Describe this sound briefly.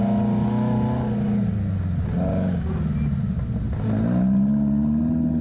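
Dune buggy engine revving up and down over and over as the buggy drives over sand dunes.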